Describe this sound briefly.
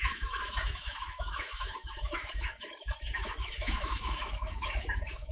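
Electric deep fryer with the lid closed, its hot oil bubbling and sizzling in a steady crackling hiss as chicken fries.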